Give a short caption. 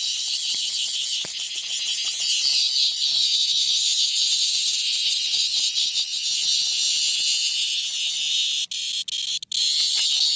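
A male cicada giving its really loud, continuous, high-pitched buzzing call as it is handled, the squawk it makes when disturbed.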